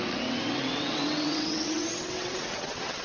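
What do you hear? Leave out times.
Twin-turbocharged car engine on a chassis dyno: two short revs.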